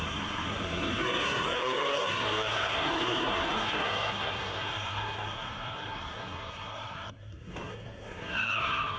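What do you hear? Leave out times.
Drag-racing car's engine idling at the starting line as a low rumble.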